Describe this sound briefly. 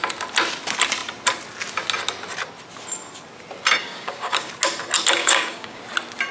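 Metal parts and hand tools clinking and clanking irregularly as a motorcycle front wheel hub, floating brake rotor and four-piston caliper are fitted to the forks, each knock ringing briefly.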